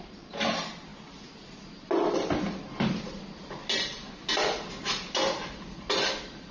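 Metal kitchenware clattering as a stainless steel pot and a rice cooker are handled on a counter: a run of separate clanks and knocks, the loudest about two seconds in.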